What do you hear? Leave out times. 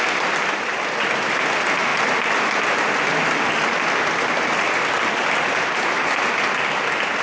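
Audience applauding after the piece ends, dense and sustained.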